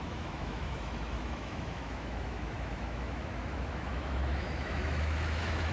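City street traffic: a steady rumble of road noise, growing louder about four and a half seconds in as a vehicle passes close, with a faint falling whine.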